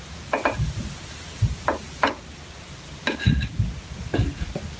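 A string of about ten irregular light knocks and clatters: a wooden tool handle and small tools being handled and set down on a workbench.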